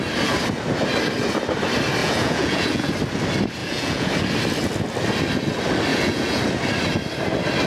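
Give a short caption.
Freight train of covered grain hopper cars rolling past: a steady loud rumble and rattle of steel wheels on rail, with repeated clickety-clack as the wheels cross the rail joints.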